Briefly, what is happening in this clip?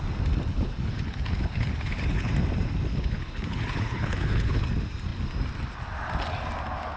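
Mountain bike riding a rough dirt trail.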